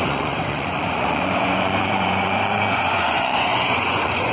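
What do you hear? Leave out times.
A convoy of Volkswagen split-screen vans driving past one after another, their air-cooled flat-four engines running.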